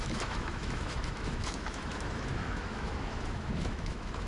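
Wind noise on a GoPro action camera's microphone while cycling, a steady low rumble over road and street noise, with a few light ticks.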